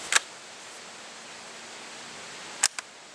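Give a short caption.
Single-shot Winchester Model 67 bolt-action .22 rifle being fired and reloaded: a string of sharp cracks and clicks.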